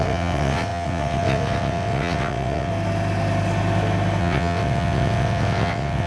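Bobcat 325 mini excavator's diesel engine running steadily under load, with several sharp cracks of branches snapping as its arm and bucket push into the brush.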